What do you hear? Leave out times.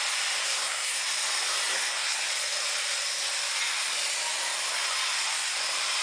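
Electric demolition hammer with a wide tile chisel hammering continuously, breaking ceramic floor tiles off a concrete floor.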